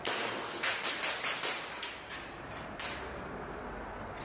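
Airsoft gun shots: about nine sharp cracks in three seconds, quickest in a run between one and two seconds in, each with a short echo off bare walls.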